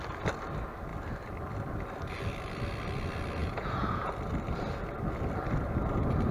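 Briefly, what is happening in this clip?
Wind rushing over the microphone while a bicycle is ridden along a road, with a few sharp ticks.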